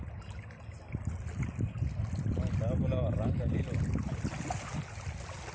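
Wind rumbling on the microphone over small waves lapping at the riverbank, with scattered light splashes. A voice speaks briefly about two and a half seconds in.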